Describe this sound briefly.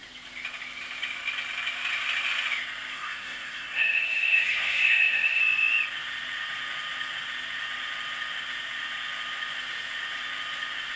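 Sound decoder of a model CC 68000 diesel locomotive playing a simulated diesel engine through its small speaker.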